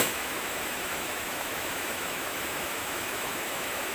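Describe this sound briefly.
Steady rush of a river.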